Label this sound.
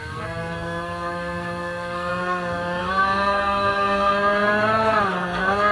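RC airboat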